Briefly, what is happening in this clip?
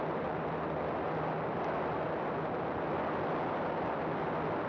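Steady rush of wind over a camera mounted on a light airplane's landing gear, with the low, even drone of the airplane's engine and propeller beneath it, through the takeoff roll and climb-out.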